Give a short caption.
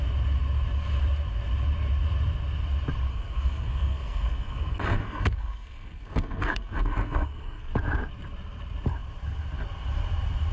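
A small open motorboat's engine running steadily under way, with a heavy low wind rumble on the microphone.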